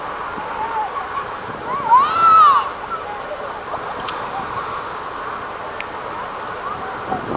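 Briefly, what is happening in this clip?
Voices of swimmers and children calling and chattering out in the water.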